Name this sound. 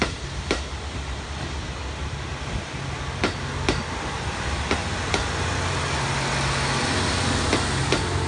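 train wheels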